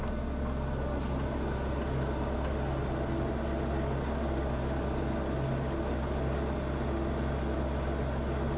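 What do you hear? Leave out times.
Skid steer engine running steadily under load while it pushes a manure scraper along a concrete barn alley.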